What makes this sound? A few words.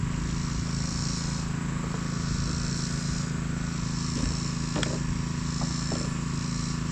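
insects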